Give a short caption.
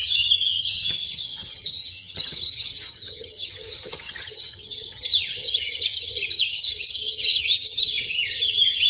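Several songbirds singing at once, a dense chorus of overlapping chirps and trills that swells and ebbs but never stops.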